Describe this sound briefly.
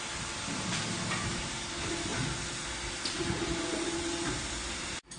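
Brake-pad hydraulic press machines running: a steady hissing machine noise with a few sharp metallic clicks and a low hum.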